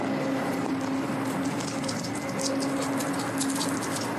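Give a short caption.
Renault 4x4 truck's turbo diesel engine idling steadily with a constant hum.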